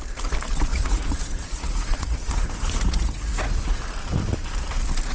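Electric mountain bike ridden down a rough enduro trail: tyres on dirt and the bike rattling, with irregular knocks over bumps, over a steady low rumble of wind on the microphone.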